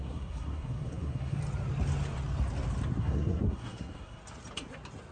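A motor vehicle's engine running close by: a low rumble that grows louder and then drops off suddenly about three and a half seconds in, with a couple of short clicks.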